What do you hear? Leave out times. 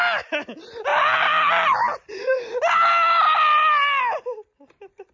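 A person's high-pitched screaming.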